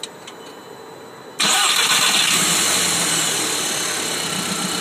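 Car engine starting: a few faint clicks, then about one and a half seconds in it cranks and catches with a short rev flare, settling into a steady idle.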